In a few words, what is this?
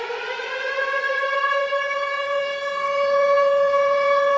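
siren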